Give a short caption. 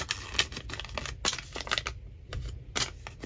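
Paper wrapping from a Kinder Surprise toy rustling, crinkling and tearing in the hands.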